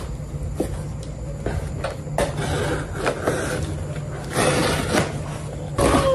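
Cardboard shipping box being opened: a small cutter slitting the packing tape and the flaps scraping and rustling, with scattered sharp clicks and taps, the loudest a snap about two and a half seconds in.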